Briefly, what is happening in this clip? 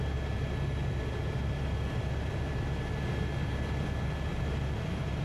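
Helicopter in flight heard from inside the cabin: a steady loud drone of engine and rotors, with thin steady whining tones over it.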